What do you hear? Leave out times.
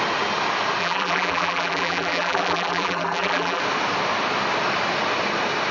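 Jet airliner engines running: a steady, even rushing noise with a faint steady hum in it, holding the same level throughout.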